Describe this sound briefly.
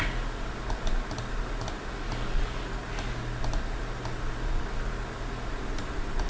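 Irregular light clicking from a computer mouse and keyboard in use.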